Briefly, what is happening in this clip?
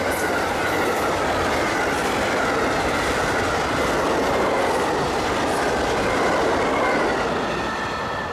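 Diesel locomotive's multi-chime air horn: one long blast.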